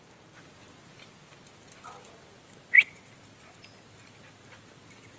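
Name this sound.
dog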